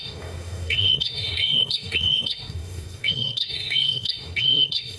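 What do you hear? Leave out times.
Ashy tailorbird (prenjak kepala merah) singing.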